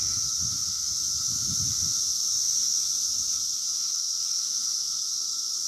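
Chorus of periodical cicadas: a loud, steady, high-pitched drone without a break, with a fainter lower tone beneath it. A low rumble swells and fades in the first two seconds.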